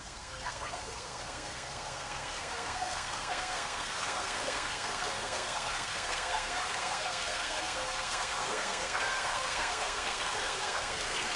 Wynyard Quarter, Auckland, New Zealand - Water playground
Kids playing with water pump, auger, metal dams at water playground.
PCM-D50 w on-board mics
October 2016